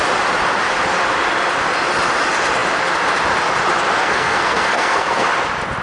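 Steady rolling rumble and rush of an intermodal freight train's flatcars carrying truck trailers as they pass, with a thin high wheel squeal for about a second around the middle. Near the end the sound drops away and changes.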